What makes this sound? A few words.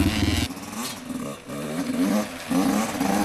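dirt bike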